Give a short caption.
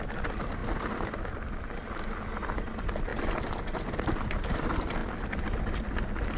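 Mountain bike riding down a dirt trail: wind rushing over the microphone and tyres rumbling, with frequent small clicks and knocks from the bike over the bumps.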